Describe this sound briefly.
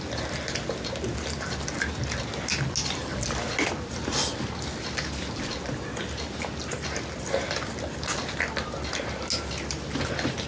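Two people eating close to the microphone: chewing and biting on pizza and ice cream, with irregular wet mouth clicks and smacks.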